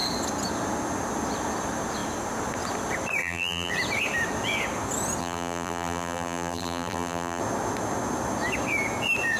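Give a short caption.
Male common blackbird singing from a rooftop.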